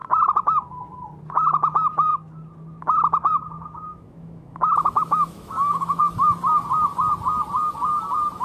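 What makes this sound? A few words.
zebra dove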